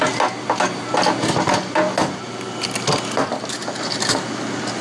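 Rapid plastic clicks and knocks as hands work a PVC pipe fitting against a plastic tank wall, coming thick and fast for the first two seconds, then thinning out to a few separate knocks.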